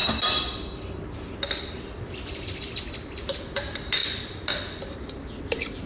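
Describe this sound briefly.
Glass jars clinking and knocking against each other and a metal tray as they are handled and packed with chopped vegetables: scattered light taps, with a few louder knocks that ring briefly.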